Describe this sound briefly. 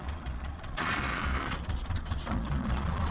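Tractor engine running as the tractor is driven, heard from inside its cab with a steady low pulsing beat.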